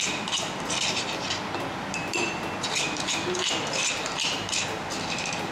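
Plastic spoon scraping and knocking against a plastic bowl while scooping out mashed boiled egg: a run of short, irregular scrapes and clicks.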